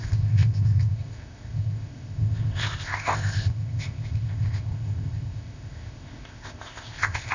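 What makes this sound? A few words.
embroidery thread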